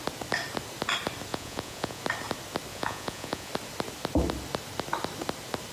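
A metal spoon scraping and clinking against a plastic bowl as cornflour is scraped out into a dish, with a dull knock about four and a half seconds in. A faint, even ticking of about five a second runs underneath.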